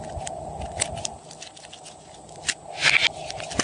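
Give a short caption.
Hands squeezing, pulling and tearing soft pink modelling clay and handling its plastic trays, giving light crunchy crackles and clicks.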